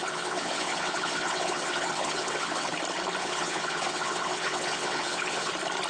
Sound effects > Natural elements and explosions
Water flowing in a small creek outside Sound is my own, recorded on an iPhone 12